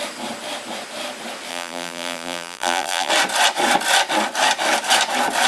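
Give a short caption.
Hand saw cutting with quick, steady back-and-forth strokes, stopping briefly a few times.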